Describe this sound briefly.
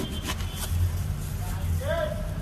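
A large knife saws through a crisp kataifi (shredded-pastry) roll filled with whole pistachios, in repeated crunching, rasping strokes against a plastic cutting board, over a steady low hum.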